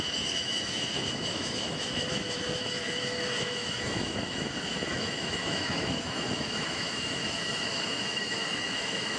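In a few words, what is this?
jet engine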